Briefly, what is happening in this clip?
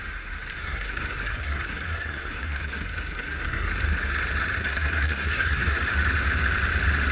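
Go-kart engine running on track, heard on board over a heavy low rumble.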